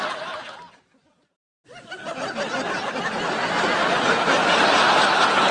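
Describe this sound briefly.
Sitcom studio-audience laughter from a laugh track.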